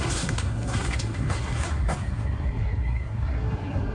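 Footsteps and a few light taps on brick paving, over a low steady outdoor background hum.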